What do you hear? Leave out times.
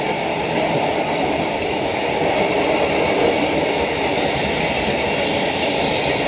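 Hornby Dublo OO-gauge model diesel locomotives running on the layout: a steady whirr of their electric motors over the rumble of wheels on the rails.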